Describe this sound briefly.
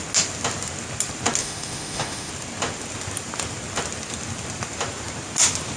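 Wood fire of logs and pine cones crackling in a stove firebox: scattered small pops and ticks over a faint hiss.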